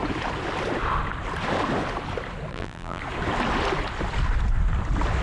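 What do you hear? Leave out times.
Camp cooking gear being handled on a cooler lid.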